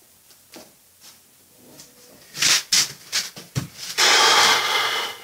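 A man breathing hard through the nose and mouth. First come several short, sharp sniffs, then a dull thump, then one long forceful exhale of about a second that fades away.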